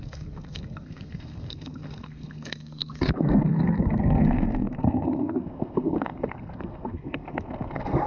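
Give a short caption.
Water splashing around a handheld action camera at the surface.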